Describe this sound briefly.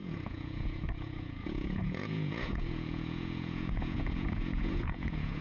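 A sport quad's engine, heard from the rider's helmet camera, revving up and falling back again and again through the gears, with wind rush on the microphone and clatter over the bumps.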